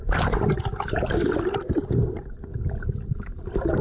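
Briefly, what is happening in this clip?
Water gurgling and sloshing on a camera in the water during a spearfishing dive, coming in irregular surges with no steady rhythm.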